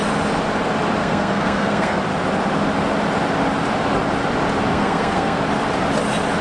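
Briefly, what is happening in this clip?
Heavy diesel earthmoving machinery at work: the engines of a Volvo EC950F excavator and Volvo A60H articulated dump trucks running steadily, a loud drone that shifts between two pitches a few times.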